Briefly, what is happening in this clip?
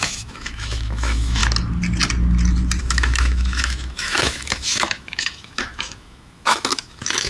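Small cardboard box being handled and opened.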